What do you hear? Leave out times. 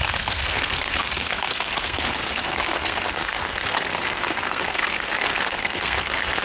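Rain pattering on a car's windshield, heard from inside the car: a steady hiss of rain with many small, irregular ticks of drops striking the glass.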